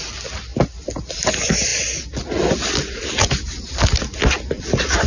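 Plastic pocket pages of a card binder being handled and turned: faint rustling and crinkling of the sleeves, with a scatter of soft clicks and taps.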